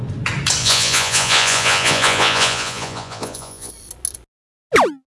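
Boots of a group of line dancers stepping and scuffing on a wooden floor: a dense run of quick clicks and shuffles for about four seconds that fades and then cuts off abruptly. After a moment of silence, a short sound falls steeply in pitch.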